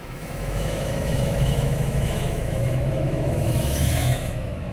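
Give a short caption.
A car engine hums low while waiting at the lights.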